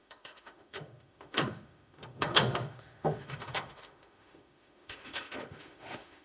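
Metal latches, a pin and a hinged steel infeed chute on a PTO wood chipper being handled as the chute is unlatched and folded up: a string of separate metal clicks and clunks.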